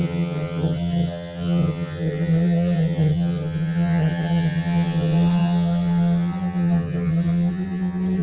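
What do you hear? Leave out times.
Chainsaw running at high revs, its pitch dipping and climbing back again and again as it cuts into fallen branches.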